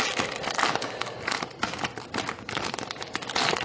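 Foil trading-card pack wrapper crinkling and crackling as it is torn open and handled, loudest at the start and again near the end.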